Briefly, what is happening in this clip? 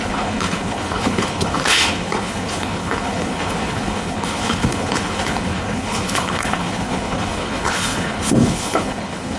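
Cardboard packaging being handled: an outer card sleeve slid off a headphone box.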